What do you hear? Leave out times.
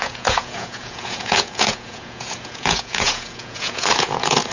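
Clear water-soluble stabilizer film being pulled and torn off embroidered minky fabric.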